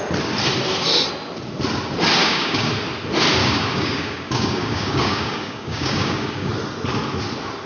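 A series of dull thumps, about one a second through the first half, echoing in a large sports hall over the hall's steady background noise.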